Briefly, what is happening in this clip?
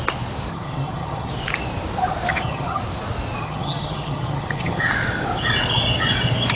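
Woodland birds singing in repeated phrases: runs of short falling notes and quick chattering note groups, over a steady high-pitched insect drone and a low hum. Scattered light clicks and rustles come from deer fawns feeding with their noses in the dry leaf litter.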